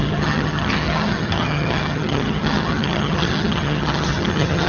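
Table tennis ball being hit back and forth in a rally: a series of light clicks of the ball on the bats and the table.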